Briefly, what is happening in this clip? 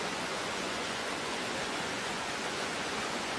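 Small waterfall pouring over rocks into a shallow pool.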